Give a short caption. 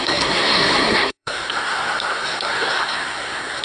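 Small waves washing up a sandy beach, a steady hiss of surf.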